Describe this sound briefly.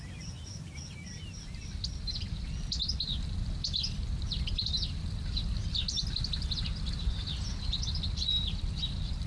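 Outdoor nature ambience.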